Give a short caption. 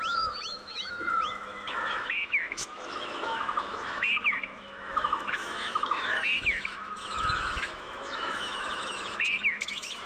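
A flock of budgerigars chirping and warbling in continuous chatter.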